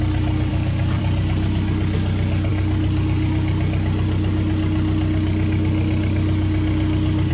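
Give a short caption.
A boat's engine running steadily at constant speed.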